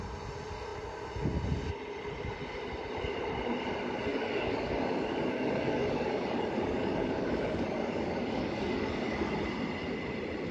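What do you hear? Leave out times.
A train passing by.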